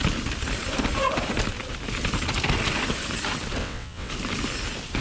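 Downhill mountain bike descending rough trail at speed: a dense, irregular clatter of the bike's chain and frame and the tyres knocking over roots and rocks, over a steady rushing noise.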